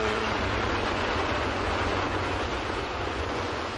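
A Suzuki Bandit 1200S's inline-four engine note cuts off about half a second in as the throttle closes. What remains is a steady rush of wind and tyre hiss on a wet road, easing slightly.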